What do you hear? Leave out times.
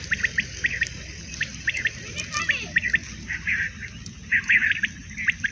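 Small birds chirping: a dense, irregular run of short, high chirps.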